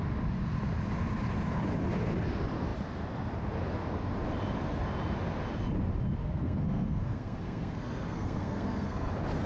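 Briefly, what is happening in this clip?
Freefall wind rushing and buffeting over a helmet-mounted camera's microphone during a skydive, loud and steady.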